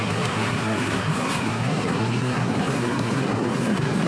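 Steady street traffic noise: a continuous low engine hum from passing vehicles with a roadway haze over it, and a few faint ticks.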